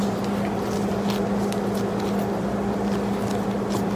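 Steady low hum, with faint soft ticks from hands kneading and tucking a ball of lean yeast dough.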